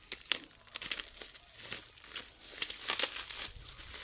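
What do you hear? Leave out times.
Plastic bubble wrap being unwrapped and crumpled by hand.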